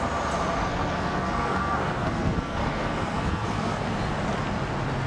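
Steady city traffic noise: a continuous rumble of passing vehicles with a low engine hum.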